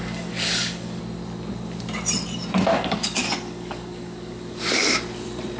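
Plastic pet carrier being handled, its wire door shut: a few knocks and rattles about three seconds in and a brief rustle near the end, over a steady low hum.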